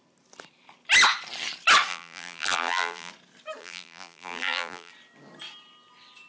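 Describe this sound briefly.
Pug barking and growling in repeated short, sharp bursts, getting fierce in rough play.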